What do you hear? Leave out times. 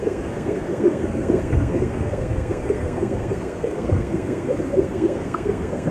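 Shallow river rapids rushing over rocks, a steady rush of fast-flowing water.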